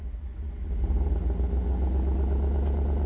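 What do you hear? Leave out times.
Chevy Suburban V8 exhaust running with a cylinder 1 misfire, a steady low uneven 'bup, bup, bup' pulse.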